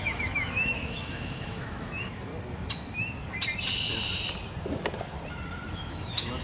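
Outdoor ambience of small birds chirping and singing in short, high phrases over a steady low rumble. A few sharp clicks come about a third, two-thirds and nine-tenths of the way through.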